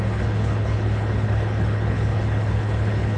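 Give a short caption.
Truck's diesel engine idling inside the cab, a steady low hum with a fine even pulsing.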